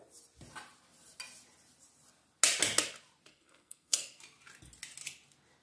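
Eggs being cracked into a glass mixing bowl: a few sharp cracks and clinks of shell, fork and glass, grouped about two and a half seconds in and again around four to five seconds in.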